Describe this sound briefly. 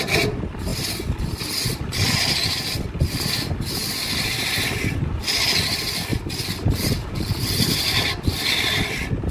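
Wood being scraped by an abrasive hand tool such as a rasp or file.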